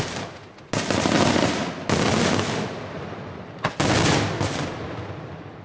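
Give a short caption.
Daytime fireworks display.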